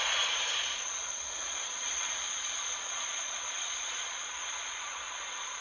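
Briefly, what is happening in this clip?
Asiana Airlines Airbus A330-300 jet airliner landing: a faint engine whine falls slowly in pitch.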